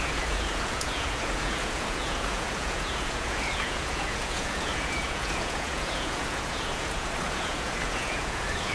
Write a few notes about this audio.
It was a rainy noon in April during the covid-19 lockdown. Recorded on a balcony towards the courtyard. Zoom H5 with X/Y-microphone